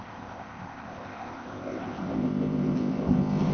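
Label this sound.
motorboat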